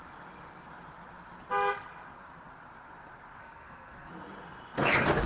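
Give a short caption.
Steady road noise inside a moving car.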